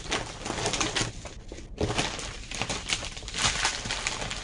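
Plastic packaging from a diamond-painting kit crinkling and rustling as it is handled, in uneven spurts with a short lull a little under one and a half seconds in. The crinkling is loud enough that the handler calls it not pleasant.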